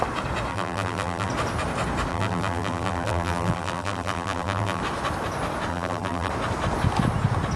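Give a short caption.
Staffordshire bull terrier panting steadily with its mouth open, in an even rhythm of quick breaths.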